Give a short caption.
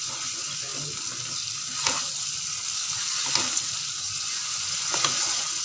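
Blended chili paste frying in oil in a metal wok, sizzling steadily.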